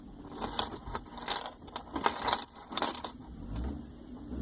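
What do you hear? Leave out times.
Keys and metal key-ring parts on a Mercedes smart-key fob jangling and clicking as the fob is handled and turned in the hand.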